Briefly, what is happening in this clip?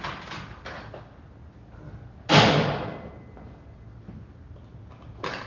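Steel framing studs being knocked back into their track: a light knock.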